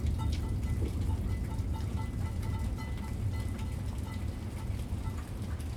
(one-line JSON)
{"title": "Suffex Green Ln NW, Atlanta, GA, USA - Winter Thunderstorm", "date": "2019-02-19 15:49:00", "description": "A recording of a thunderstorm we had back in February. We had about two weeks of horrible weather where we got nothing but rain. I suppose that's better than what some of the northern states had to deal with, but you better believe I was tired of this by week 2!\nRecorded on a Tascam Dr-22WL with \"dead cat\" windscreen and a tripod.", "latitude": "33.85", "longitude": "-84.48", "altitude": "296", "timezone": "America/New_York"}